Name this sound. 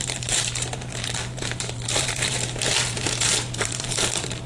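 card wrapper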